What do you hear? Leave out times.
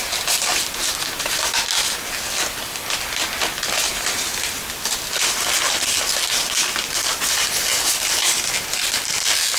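Product packaging being handled and pried at.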